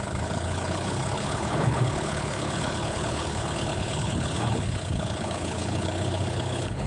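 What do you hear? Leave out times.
An SUV's engine running steadily as it drives over muddy, grassy ground.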